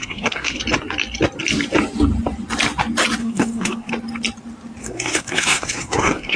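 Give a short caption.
A person chewing food close to the microphone: a dense, continuous run of short clicks and smacks from the mouth.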